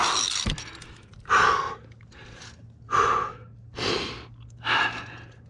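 A climber's heavy breathing from exertion: five loud, noisy breaths about a second apart.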